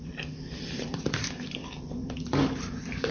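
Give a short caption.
Close-up eating sounds: chewing and mouth smacks, with a fork scraping and tapping in a plastic food container.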